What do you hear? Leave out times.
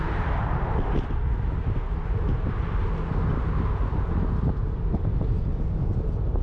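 Wind buffeting the microphone during a bicycle ride, a steady low rumble.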